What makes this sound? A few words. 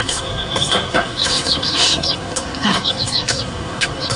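chicken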